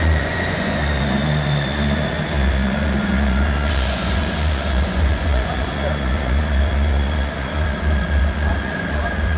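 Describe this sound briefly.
Class 158 diesel multiple unit standing at a platform, its underfloor diesel engines idling with a deep, steady throb.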